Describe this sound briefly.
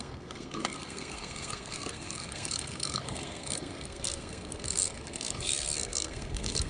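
Spinning fishing reel being cranked to retrieve line, with irregular clicks and scrapes from the reel and the handling of the rod.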